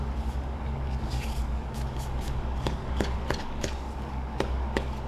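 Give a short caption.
Light handling sounds of silicone spatulas being picked up, bent and moved over a silicone baking mat.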